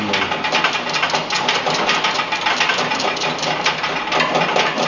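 Metal height-adjustment handle of a gas grill being turned on its threaded lift mechanism, making a fast, steady run of rattling clicks.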